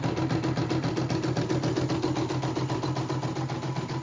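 CNY E900 portable computerized embroidery machine stitching, its needle working in a rapid, even clatter over a steady motor hum. The freshly repaired machine is running fast and smoothly, with no trouble.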